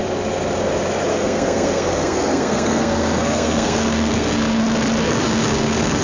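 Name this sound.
diesel locomotive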